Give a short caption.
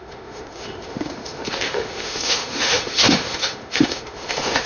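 Paper and card rustling as an album's contents are handled and opened.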